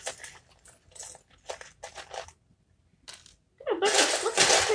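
Loose plastic Lego pieces clattering as a hand rummages through a pile of bricks: scattered clicks at first, a short pause, then a louder stretch of dense rattling near the end.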